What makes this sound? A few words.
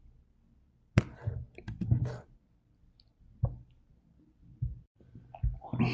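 click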